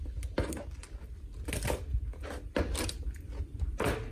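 Beef flanken ribs being turned over on a parchment-lined sheet pan: about five separate clicks and paper crinkles from the utensil and parchment, the loudest near the end.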